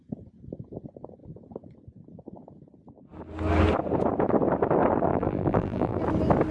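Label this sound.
motorboat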